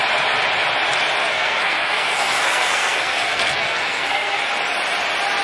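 Steady ice-hockey arena ambience during live play: an even, unbroken noise with no distinct hits or cheers.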